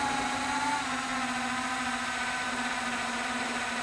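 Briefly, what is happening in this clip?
The four brushless motors and propellers of a 5-inch FPV racing quadcopter on a 4S battery whine at high throttle, heard from a camera mounted on the drone. The pitch rises as the throttle is punched and the sound drops away several times when the throttle is cut for flips and dives.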